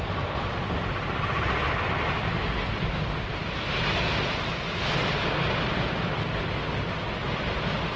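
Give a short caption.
Steady low rumble with a rushing wash of water alongside a wooden boat under way at sea.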